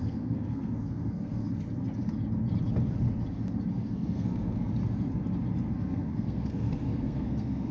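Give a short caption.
Car driving on a paved road, heard from inside the cabin.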